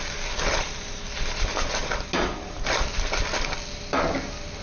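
Cut green beans tossed in a stainless-steel pot by shaking the pot, the beans sliding and rattling against the metal in several bursts, with sizzling of the butter they are cooking in.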